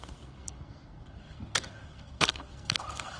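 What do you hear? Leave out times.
Sharp, irregular clicks and crackles of a thin plastic water bottle being handled and squeezed.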